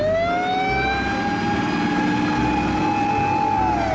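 Japanese fire engine's siren winding up into a long steady wail and sliding back down near the end, over the low rumble of the truck.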